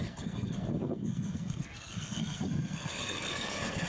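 Radio-controlled monster truck driving, its electric motor and gears giving a steady high whine that sets in about a second in, over a low rumble.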